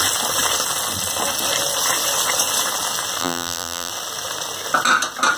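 Onion-tomato masala paste sizzling quietly in hot oil in a kadhai as it is stirred with a wooden spatula. The paste is well fried, with the oil separated around it. A couple of short clicks come near the end.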